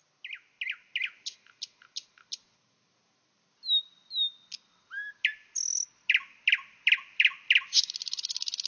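A songbird singing: a run of quick downward-swept chirps, a pause, a couple of clear whistled notes, more chirps, then a fast high trill near the end that stops abruptly.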